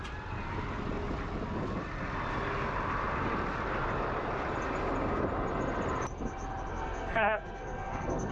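Tractor engine running steadily under load as it hauls a loaded muck spreader through a waterlogged field, with a short wavering call about three quarters of the way through.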